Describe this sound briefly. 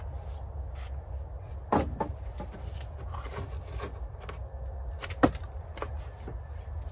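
Wooden poles and boards being wrenched and knocked loose from a storm-damaged timber cabin wall: scattered sharp knocks and cracks.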